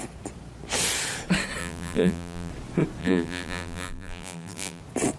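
A person's quiet breathing: a soft intake of breath about half a second in, then a few faint, short mouth sounds.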